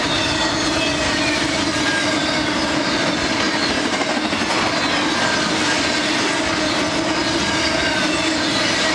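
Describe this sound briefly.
Double-stack intermodal freight train's container well cars rolling past, with a steady sound of steel wheels running on the rails. A faint, high-pitched squeal of wheels against the rails drifts in and out above it.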